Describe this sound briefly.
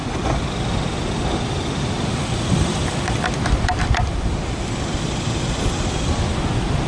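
Outdoor background noise, steady and low, with faint hissy swells that come and go, broken by a few sharp clicks, some in quick pairs.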